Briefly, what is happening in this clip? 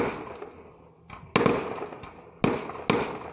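Fireworks display.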